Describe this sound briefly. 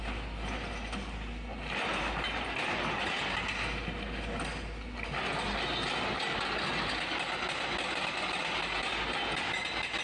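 Epiroc (Atlas Copco) hydraulic rock breaker on a Volvo EC210D excavator hammering stone in runs of rapid, even blows. It stops briefly a few times between runs.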